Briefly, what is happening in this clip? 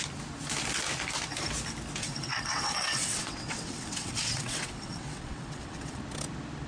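Repotting handling sounds: irregular clicks, knocks and scrapes with rustling as potting soil, a hand trowel and plastic and ceramic pots are handled on spread newspaper.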